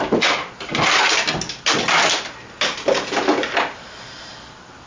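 Hard plastic body of a Kids Trax Lightning McQueen ride-on toy being handled and turned over: a run of knocks, scrapes and rattles that die away after about four seconds.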